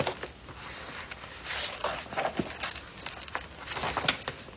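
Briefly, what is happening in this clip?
Paper rustling and crinkling with light taps as a hardcover picture book is handled and its page turned. The sounds come as a string of short, quiet rustles and clicks.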